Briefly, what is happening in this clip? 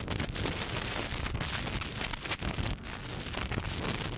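Loud wind noise buffeting the microphone of a rider's helmet camera on a galloping horse, a dense hiss broken by many short gusts.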